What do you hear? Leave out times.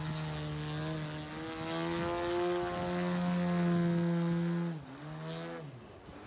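DA-200 twin-cylinder two-stroke petrol engine and propeller of a large RC Pitts Challenger II aerobatic biplane hovering, with the throttle worked up and down all the time.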